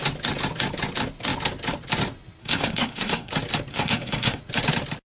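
Typewriter keys being struck in rapid runs, with a short pause about halfway through, stopping suddenly a little after four and a half seconds in.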